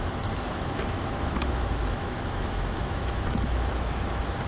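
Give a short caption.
Scattered clicks of a computer mouse and keyboard, several coming in quick pairs, over a steady background hiss.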